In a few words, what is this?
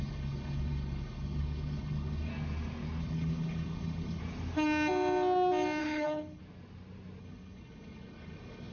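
train horn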